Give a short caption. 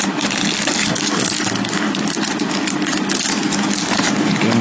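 Foil Pokémon booster pack wrappers crinkling and crackling as a hand flips through a row of them in a box, in quick irregular rustles.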